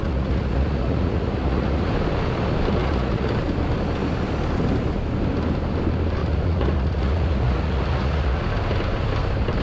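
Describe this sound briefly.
Toyota Prado four-wheel drive driving along a wet dirt bush track: a steady, loud engine and tyre rumble mixed with heavy wind buffeting on a camera microphone mounted outside over the bonnet.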